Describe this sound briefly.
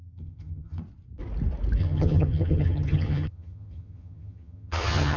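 Outdoor wind and rushing noise in short clips that cut off abruptly.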